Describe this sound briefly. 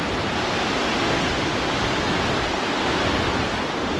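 Ocean surf washing onto a beach.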